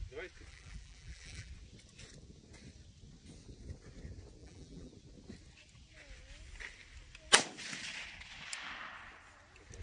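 A single rifle shot about seven and a half seconds in, its report rolling away for a couple of seconds after it, from a bolt-action rifle fired off a bench rest. A low wind rumble on the microphone runs underneath.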